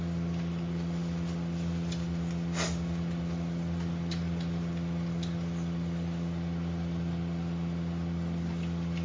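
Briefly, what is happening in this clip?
A steady machine hum with one strong low pitch and its overtones, like a room appliance or fan motor, with faint scattered clicks and taps from eating out of plastic containers with a plastic spoon.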